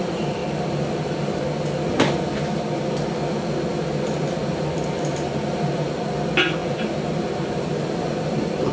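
A steady low hum, with two short clicks a few seconds apart as a glass beard-oil dropper bottle is handled.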